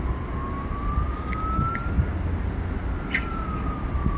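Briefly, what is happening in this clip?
A distant siren wailing.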